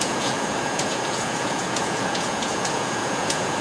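Chalk tapping and scraping on a blackboard as letters are written: a run of short, sharp strokes at an uneven pace, over a steady background hiss.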